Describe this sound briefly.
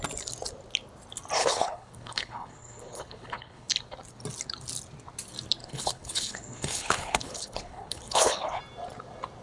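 Close-miked eating sounds of rice and fish curry eaten by hand: wet chewing, smacking and crackling mouth clicks, with crunchy bites of raw onion slices.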